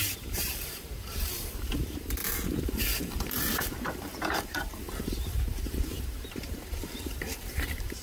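A run of creaking, ratchet-like clicks and short squeaks, thickest in the first half, over a steady low rumble.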